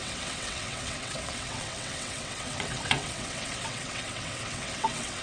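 Diced potatoes sizzling steadily in a little oil in a nonstick pan, stirred with a wooden spatula. The spatula taps the pan twice, a little past the middle and near the end.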